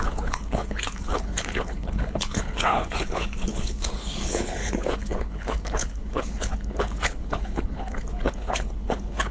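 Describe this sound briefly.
Close-miked biting and chewing of sauced honeycomb beef tripe: a dense run of quick, wet mouth clicks and tearing sounds over a steady low hum.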